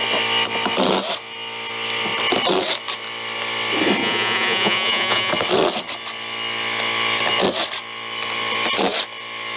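Sped-up sound of a ratchet and socket extension backing out the bolts of an aluminium SCS drop box cover: a fast, even mechanical buzz with a sharp clack about every second and a half.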